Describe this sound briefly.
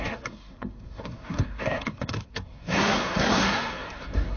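Mercedes-Benz W203 C-Class 2.2 CDI four-cylinder diesel idling with a steady low rumble.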